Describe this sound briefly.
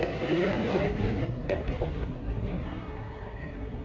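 Airflow of a paraglider in flight buffeting a pole-mounted camera's microphone.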